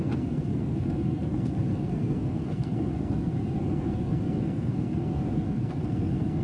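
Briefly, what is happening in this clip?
Steady cabin noise of a Boeing 777-300ER in its climb, heard from a window seat over the wing: the GE90 engines at climb power and the rushing airflow make a constant low rumble, with a faint steady whine above it.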